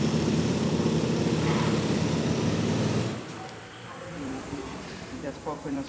Zagreb, Varsavska - destruction of a pedestrian zone
borers, reactions of rare pedestrians
City of Zagreb, Croatia, 25 July